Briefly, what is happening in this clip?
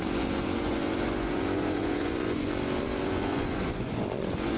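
Motorcycle engine running under way, its pitch rising and falling a few times with throttle and gear changes, over a low wind rumble on the helmet microphone.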